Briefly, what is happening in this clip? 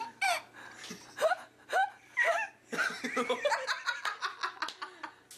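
Baby laughing in a run of short, high-pitched bursts and squeals.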